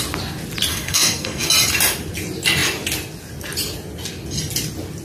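Spoons and plates clinking and scraping during a meal: a string of short, irregular clatters.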